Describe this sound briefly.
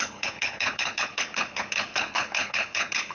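An egg being beaten in a bowl.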